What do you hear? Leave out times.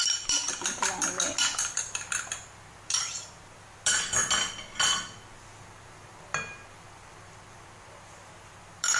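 Metal spoon clinking and scraping against glass bowls while egg is scraped into and stirred through shredded cabbage.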